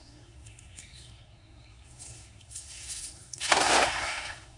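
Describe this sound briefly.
A cast net thrown onto a pond.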